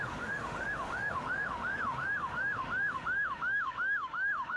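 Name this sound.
ambulance siren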